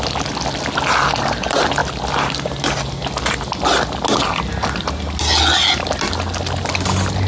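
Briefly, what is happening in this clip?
Wooden spatula stirring thick dinuguan, a pork-blood stew, in a metal pan: wet sloshing with scattered knocks and scrapes of the spatula against the pan.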